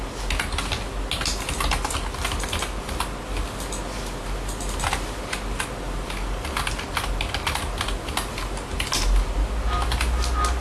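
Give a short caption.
Typing on a computer keyboard: irregular runs of key clicks as a message is typed out, over a low steady hum.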